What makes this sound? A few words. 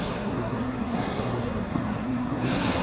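breathing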